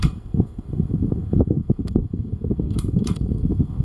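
Harbor Breeze ceiling fan running, the air from its blades buffeting the microphone in a rapid low flutter. Two pairs of sharp clicks, one at the start and one about three seconds in, from the light kit's pull-chain switch turning the light on and off.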